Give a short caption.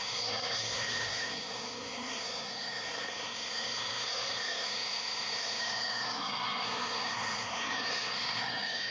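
Align T-Rex 600 radio-controlled helicopter in flight: a steady high whine from its drivetrain and rotors.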